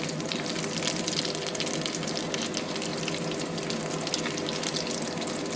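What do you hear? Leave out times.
Potato balls deep-frying in a pot of hot oil, giving a steady sizzle thick with fine crackling.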